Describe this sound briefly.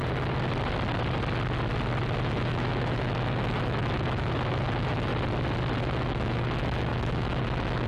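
Antonov An-2's nine-cylinder radial engine droning steadily, heard from inside the cabin.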